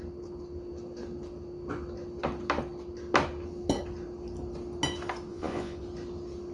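A metal fork clinking and scraping on tableware while eating: a handful of light clinks in the middle seconds, two of them ringing briefly, over a steady low hum.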